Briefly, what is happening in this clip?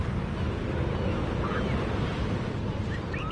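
Small waves breaking and washing up a sandy beach, with wind buffeting the microphone as a steady low rumble.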